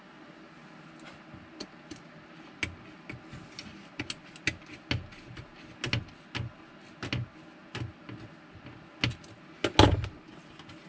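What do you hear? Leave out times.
Scattered small clicks and taps of hands handling the plastic parts and small screws of an OO-gauge model railway coach.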